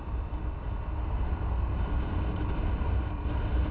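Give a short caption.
Motorcycle engine idling low.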